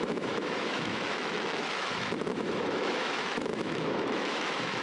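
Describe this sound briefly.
A fireworks display going off in a dense barrage of bangs and crackling, one burst running into the next.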